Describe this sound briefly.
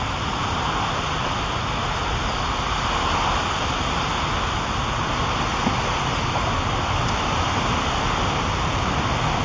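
Steady, even hum of distant road traffic, with no single event standing out.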